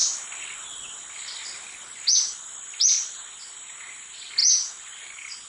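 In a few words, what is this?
animal call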